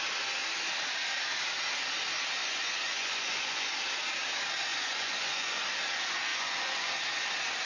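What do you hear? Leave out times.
Shower running: a steady, even hiss of water spray with no change in level.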